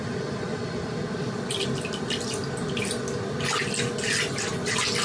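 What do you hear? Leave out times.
A hand swishing through bathwater in a tub.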